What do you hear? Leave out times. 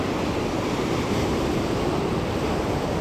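Sea surf breaking and washing over shoreline rocks: a steady, continuous rushing of waves and foam.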